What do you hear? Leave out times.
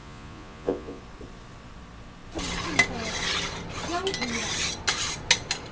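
Scattered light clicks and knocks of kitchen clatter.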